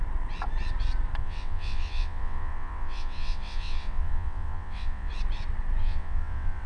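Wind rumbling on the microphone, with several short bursts of rapid chattering bird calls coming and going.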